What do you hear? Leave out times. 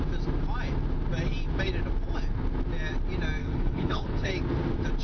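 A man's voice talking over the steady low drone of a moving car, heard from inside the cabin.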